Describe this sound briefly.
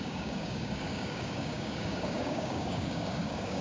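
Freight train cars rolling past at a road crossing: a steady rumble with the clickety-clack of wheels over the rail joints, and the crossing bell ringing behind it.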